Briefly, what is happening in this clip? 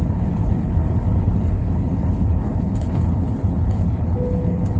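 Airbus A320neo cabin during the takeoff roll: the engines run at takeoff thrust with a steady high tone over a heavy low rumble from the runway.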